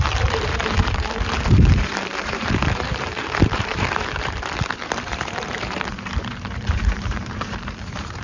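Steady rain falling on paving, with a few low bumps, the loudest about one and a half seconds in, and a sharp click about three and a half seconds in.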